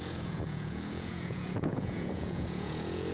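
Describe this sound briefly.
Shineray motorcycle's engine running while riding, its pitch rising and falling as it is revved up and eased off several times.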